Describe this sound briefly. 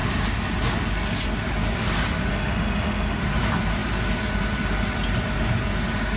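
Flatbed tow truck's engine running steadily at idle.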